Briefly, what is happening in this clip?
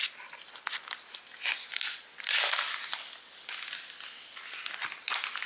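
Plastic shrink-wrap on a vinyl LP sleeve crinkling and crackling in irregular bursts as the record is handled and turned over.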